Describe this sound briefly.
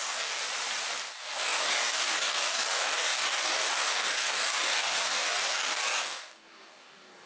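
Park fountain jets spraying into a pool: a steady rush of falling water, broken by two brief dips and loudest in the latter part.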